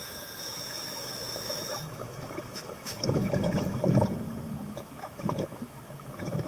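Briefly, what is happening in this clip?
Scuba diver breathing through a regulator underwater.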